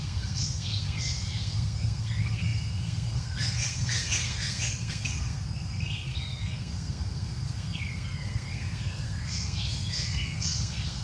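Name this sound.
bird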